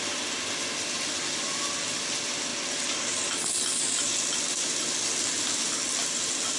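Food sizzling in hot oil in a non-stick frying pan as garlic chilli sauce is added. The sizzle grows louder and brighter about halfway through.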